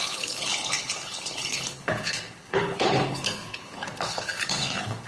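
Steel ladle stirring watery mutton curry in a pressure cooker pot: faint liquid stirring with a few light clinks and scrapes of the ladle against the pot, the loudest about two and a half seconds in.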